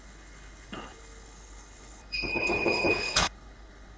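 Electric motor of a scissor car lift running for about a second, a steady whine with a high tone, cutting off with a click.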